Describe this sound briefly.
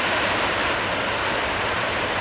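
Jet engines. First the Airbus KC2 Voyager's twin turbofans on its landing roll, a loud, even rush.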